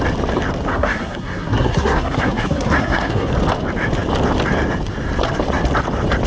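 Downhill mountain bike rattling and clattering at speed over a rough, loose dirt trail, with many sharp knocks from the chain, frame and suspension hitting bumps and holes, over a constant rush of tyre and wind noise.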